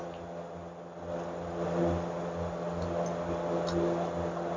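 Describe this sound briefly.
A steady low machine hum, with scattered metallic clicks and clinks as parking-brake shoes and their springs are handled and fitted onto a car's rear brake backing plate around the hub.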